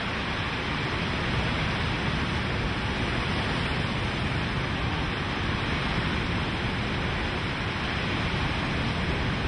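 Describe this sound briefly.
Hurricane-force wind and wind-driven heavy rain, a loud, steady rush of noise that never lets up.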